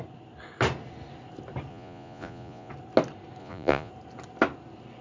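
Wooden spoon stirring a thick, mushy mixture in a stainless steel pot, with short sharp knocks of the spoon against the pot about every three-quarters of a second.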